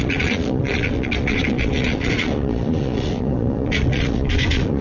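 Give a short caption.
Black felt-tip marker writing on paper, faint: runs of short strokes broken by brief pauses as letters are formed. A faint steady low hum lies underneath.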